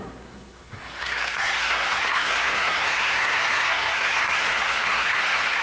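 Theatre audience applauding, starting about half a second in after the band's last chord dies away, and tapering off near the end.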